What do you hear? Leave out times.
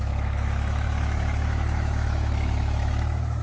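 Swaraj 735 FE tractor's three-cylinder diesel engine running steadily under load as it drags a cultivator on iron cage wheels through flooded paddy mud.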